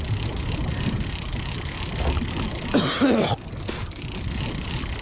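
A lever-drag conventional fishing reel being cranked in, under steady wind rush on the microphone. About two and a half seconds in there is a short cough-like grunt.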